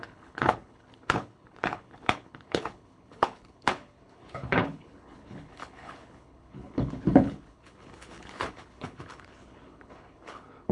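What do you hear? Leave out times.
Plastic stretch wrap crinkling and crackling in irregular bursts as it is pulled off a 3D printer's aluminium frame, with a few duller knocks as the frame is handled on the table.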